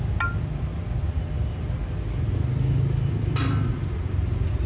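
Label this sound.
glass clink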